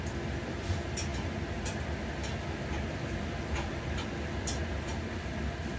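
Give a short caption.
A steady low mechanical rumble, with scattered light clicks of a utensil stirring food in a metal frying pan.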